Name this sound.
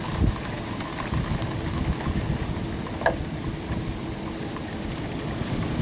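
thunder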